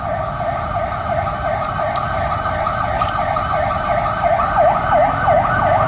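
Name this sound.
cicada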